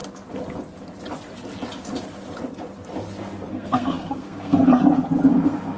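Water running and gurgling away down a drain as the flow dies down, with a louder gurgling spell about four and a half seconds in.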